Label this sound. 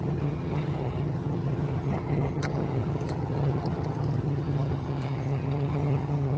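rumble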